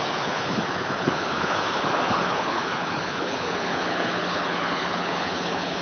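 Steady road traffic noise on wet pavement: tyres hissing on the wet road, with a low steady engine hum.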